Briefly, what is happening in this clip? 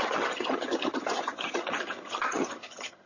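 A hand rummaging through a plastic bin full of foil and plastic blind-bag packets.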